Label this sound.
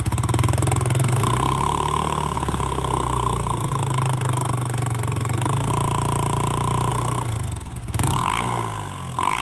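motorcycle engine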